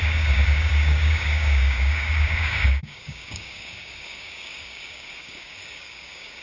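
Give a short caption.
Wind buffeting the microphone over waves breaking on a sandy shore, loud and rumbling.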